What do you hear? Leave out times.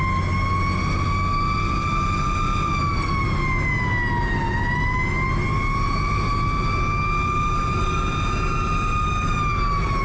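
Fire truck's engine droning steadily as it drives.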